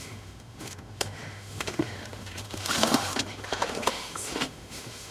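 Rummaging through dumpster contents: cardboard boxes and plastic bags being shifted, giving scattered knocks and rustles with a busier stretch about two and a half seconds in, over a low steady hum.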